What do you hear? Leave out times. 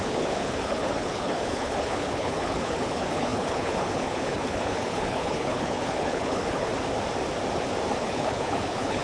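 Mountain headwater stream rushing with a steady, unbroken water noise, still running high after heavy rain.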